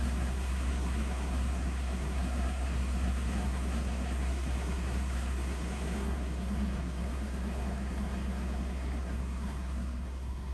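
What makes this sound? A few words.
diesel engine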